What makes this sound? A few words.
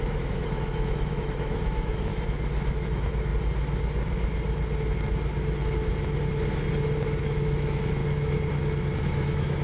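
diesel locomotive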